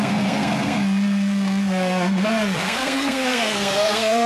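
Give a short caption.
Ford Puma Rally1 car's turbocharged 1.6-litre four-cylinder engine running with anti-lag on while stationary.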